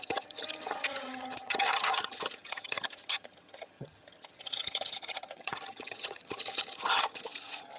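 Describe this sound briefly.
Plastic bag crinkling and corrugated cardboard rustling and creasing as hands wrap and pack a small item, a dense run of small crackles and cracks.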